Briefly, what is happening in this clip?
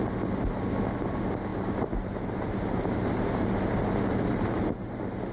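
Steady hiss with a constant low hum, the noise of an old optical film soundtrack.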